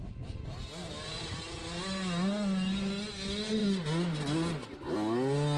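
Off-road motorcycle engine revving hard, its pitch wavering up and down as the throttle is worked, dipping briefly about four and a half seconds in before climbing again.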